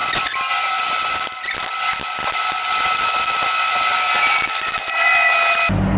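A toothbrush scrubbing the Royal Enfield Himalayan's metal throttle body wet with petrol: short scratchy brush strokes with light clicks and knocks as the part is handled, over a faint steady tone. A low hum comes in near the end.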